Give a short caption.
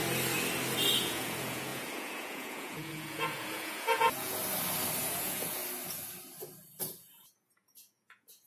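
Cordless drill boring a hole in a car's rear bumper for a parking sensor.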